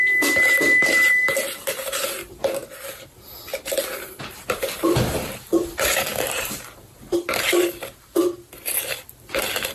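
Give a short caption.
Spatula scraping and tapping thick brownie batter out of a plastic mixing bowl into a glass baking dish, with scattered clicks and a few sharp knocks.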